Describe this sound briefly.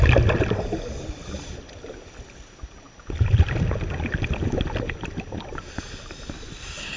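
Scuba regulator breathing underwater.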